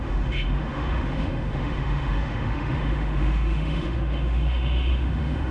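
Steady low rumble of a truck's engine and tyres, heard from its open cargo bed while driving.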